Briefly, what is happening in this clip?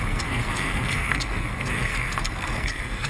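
Wind noise on the microphone over water sloshing around a sit-on-top kayak as it is paddled through choppy sea, with soft paddle splashes and drips.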